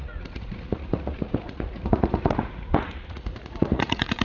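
Paintball markers firing: scattered single shots and short strings, then a fast burst of about ten shots near the end.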